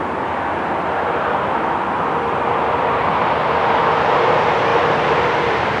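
Distant engine rumble with a faint steady hum, swelling to a peak about two thirds of the way through and then easing off a little.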